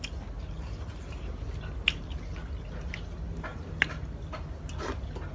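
Scattered light clicks and soft wet squishing from hands preparing food, the sharpest clicks about one and a half and three and a half seconds in.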